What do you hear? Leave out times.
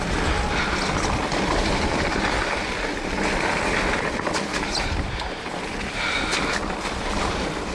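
A Specialized Turbo Levo electric mountain bike ridden over a rough dirt and gravel forest trail: a steady rumble of tyres and frame, dense with small rattles and knocks, and wind buffeting the microphone.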